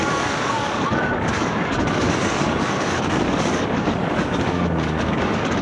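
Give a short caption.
Steady rush of wind buffeting the microphone over the rumble of a moving vehicle.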